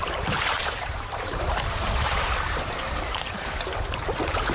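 Wind buffeting the microphone with a steady low rumble, over water splashing and slapping against a small boat's hull in short irregular bursts.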